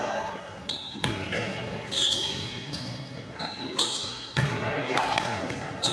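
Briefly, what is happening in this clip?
Basketball game on a hardwood gym floor: the ball bouncing as it is dribbled, sneakers squeaking in short high chirps, and players calling out, all echoing in the gym.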